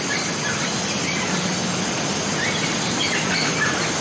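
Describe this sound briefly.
Rainforest ambience fading in: a steady high insect drone over a soft background hiss, with scattered short bird chirps.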